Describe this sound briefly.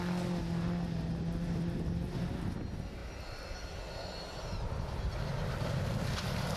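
Rally cars at speed on a gravel stage.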